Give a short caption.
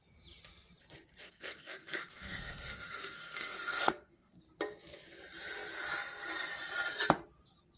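Wet hands rubbing and pressing pearl-millet (bajra) dough flat on a cast-iron tawa, a soft rubbing sound, while a bird chirps over and over in the background.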